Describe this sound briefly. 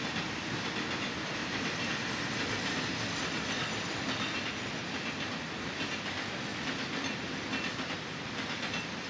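Freight train of container flatcars rolling past close by at speed: a loud, steady rumble of steel wheels on the rails with repeated clicks of wheels passing over rail joints.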